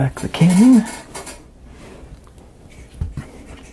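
Laser-cut wooden model parts knocking and clattering as they are handled and set down on a work mat, loudest in the first second and a half. A short wavering hum from a person's voice sounds under the clatter.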